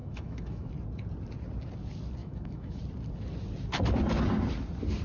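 Sheep chewing parsnip greens close to the microphone, with faint small crunching clicks. About three and a half seconds in there is a loud rustling bump of handling noise as the phone brushes against a sheep or a coat.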